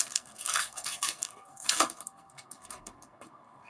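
Foil wrapper of a baseball card pack crinkling and tearing as it is ripped open, in short rustling bursts over the first two seconds, followed by a few light clicks as the cards are handled.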